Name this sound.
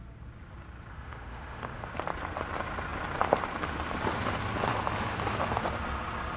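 car door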